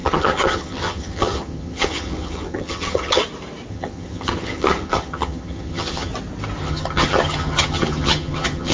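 Handling noise from unpacking a plastic handheld body-sculpting massager and its packaging: scattered clicks and knocks as the device and boxes are picked up and set down, busier near the end.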